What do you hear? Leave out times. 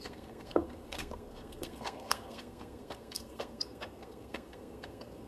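Close-miked eating sounds of a person chewing and biting through a meal of pork-bone soup and radish kimchi: many small wet clicks.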